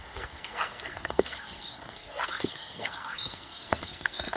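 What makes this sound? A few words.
rustling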